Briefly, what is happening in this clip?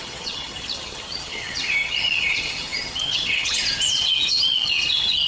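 Birds chirping and calling in quick runs of high notes.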